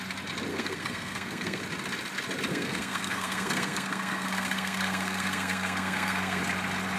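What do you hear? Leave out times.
Kubota DC70 combine harvester working in a rice field.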